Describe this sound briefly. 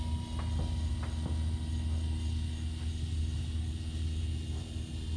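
Steady low wind rumble on the microphone.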